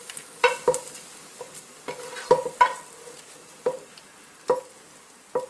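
A spoon scraping and knocking against a skillet as cooked cabbage is pushed out of it into a pot, about eight sharp clinks spread over several seconds, over a faint steady hiss.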